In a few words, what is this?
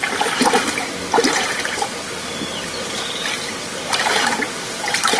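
water splashing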